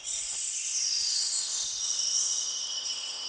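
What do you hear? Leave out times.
Bar chimes with 25 solid 10 mm metal bars, swept by hand: each sweep sets off a run of bright ringing notes that rings on and slowly fades.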